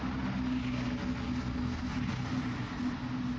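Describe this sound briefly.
Street traffic: cars passing, with the noise of each swelling and fading, over a low steady engine hum.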